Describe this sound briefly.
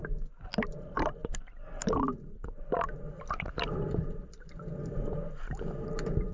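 Underwater water noise: gurgling and sloshing around the camera, broken by many irregular clicks and knocks.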